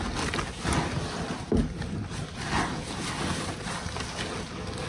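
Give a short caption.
Egg-crate waffle foam car-wash sponges pressed and squeezed by hand in a tub of soapy Pine-Sol solution: wet squishing and sloshing, with irregular squelches and pops as liquid is forced through the foam.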